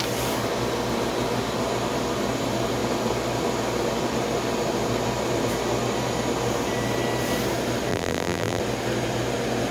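Steady background hiss and hum of room noise, like a running fan, with no distinct event standing out.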